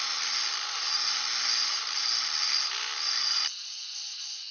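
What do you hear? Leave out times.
A small electric rotary tool cleans rust from the steel parts of an antique scale.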